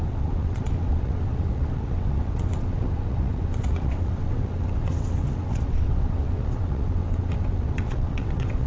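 Computer keyboard keystrokes in short, scattered groups as a number is typed in, over a steady low hum.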